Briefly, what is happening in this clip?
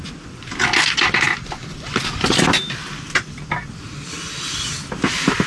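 Rustling of clothing with a series of sharp clicks and knocks as a person shifts on the tent floor and picks up an ice-fishing rod at the hole.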